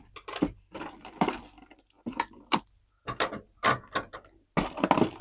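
A doll stand and small accessories being taken out of their packaging by hand: an irregular run of clicks, taps and short rustles.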